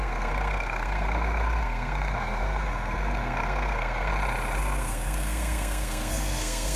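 MQ-8 Fire Scout unmanned helicopter hovering: the steady, rhythmic beat of its rotor blades over a running turbine engine. A brighter rushing hiss joins about four seconds in.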